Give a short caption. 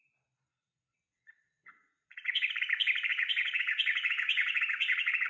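Yellow-vented bulbul (trucukan) singing: a run of about seven quick clear notes that fade away, two faint chips.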